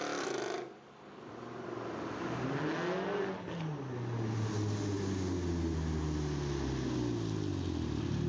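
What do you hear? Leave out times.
Several performance cars' engines and exhausts revving, accelerating away and passing, one after another. The engine pitch rises in pulls broken by gear changes.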